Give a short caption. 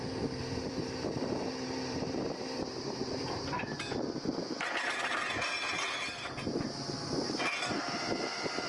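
Truck-mounted borewell drilling rig's engine running steadily while the drill rod is worked.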